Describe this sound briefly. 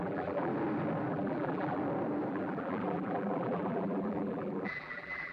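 Jet aircraft at full power during a steam-catapult launch and climb-out: a loud, steady rushing with a low tone slowly sinking.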